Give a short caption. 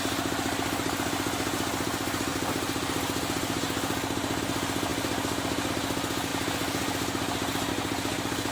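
Engine of a portable circular sawmill running steadily.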